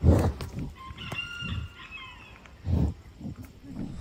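A rooster crowing faintly, one crow of about a second. Short, low puffs of breath close to the microphone come near the start and again about three seconds in, from a bison with its nose at the camera.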